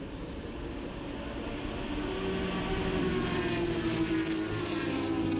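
Race car engines running on the circuit, several cars passing with their engine pitch rising and falling; the sound grows louder about two seconds in.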